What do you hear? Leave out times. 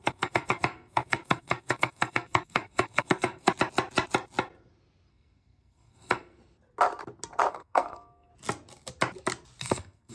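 Kitchen knife chopping carrots on a wooden cutting board.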